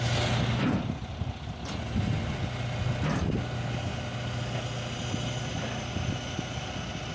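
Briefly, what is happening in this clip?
Heavy truck's diesel engine running steadily.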